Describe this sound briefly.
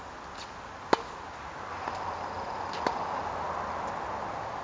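Tennis balls struck by rackets on an outdoor hard court: sharp single pops.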